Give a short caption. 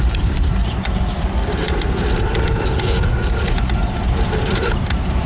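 A scooter rolling over street asphalt: a steady low rumble, with scattered sharp clicks and rattles.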